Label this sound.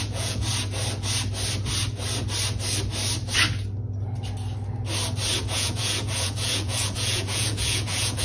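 sandpaper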